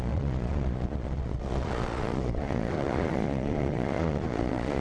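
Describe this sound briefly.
Wind rushing over the microphone of a passenger on a moving motorcycle, with the bike's engine running steadily underneath at road speed.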